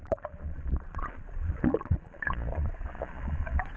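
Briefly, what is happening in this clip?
Muffled sloshing and gurgling of water around a camera held under the surface, with scattered clicks and knocks all through.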